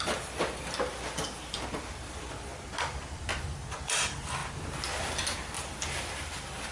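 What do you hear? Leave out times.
Scattered clicks, taps and rustles of military gear being handled and put on.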